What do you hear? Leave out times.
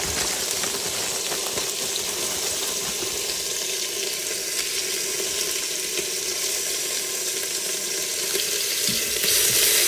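Beef short ribs sizzling as they sear in the hot pot of an electric pressure cooker, with silicone tongs knocking against the pot now and then.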